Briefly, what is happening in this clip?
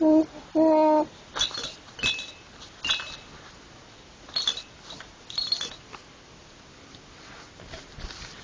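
Two short, steady-pitched vocal sounds from an infant.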